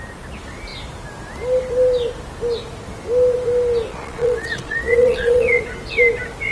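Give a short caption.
Songbirds singing and chirping in short, high phrases.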